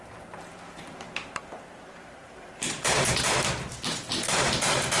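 Airsoft pistol shooting: after a few faint clicks, a quick, loud run of sharp cracks and clatter starts about three seconds in and keeps going.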